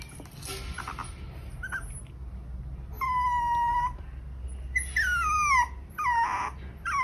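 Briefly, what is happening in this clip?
Maltese puppy whining over and over in short, high-pitched, falling cries.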